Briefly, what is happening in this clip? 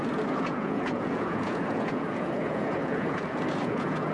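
A 15-inch-gauge one-third-size tram in motion, heard from on board: a steady running rumble of wheels on the rails, with frequent light clicks.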